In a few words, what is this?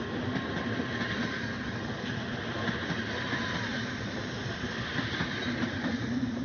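train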